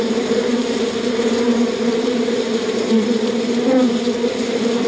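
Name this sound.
honeybees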